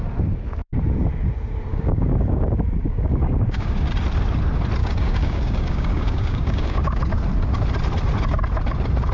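Downhill mountain bike riding fast down a dirt trail: tyres rumbling and crunching over dirt and loose stones, the bike rattling and knocking over bumps, with wind buffeting the microphone. The sound cuts out for an instant about half a second in, and the rattle grows denser and brighter from about three and a half seconds in.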